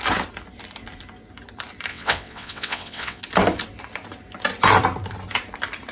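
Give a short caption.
Plastic or paper meat packaging crinkling and tearing as raw ribeye steaks are unwrapped, with a few sharp knocks and clicks from the handling.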